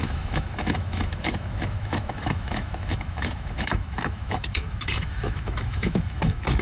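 Plastic lower dash trim panel being unbolted and pried loose: a run of sharp clicks, rattles and knocks, loudest in the second half, over a steady low rumble.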